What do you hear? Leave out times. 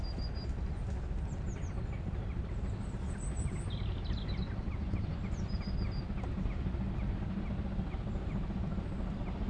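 Narrow-gauge steam train worked by two steam locomotives, a low rumble that grows steadily louder as it approaches. Birds chirp now and then above it.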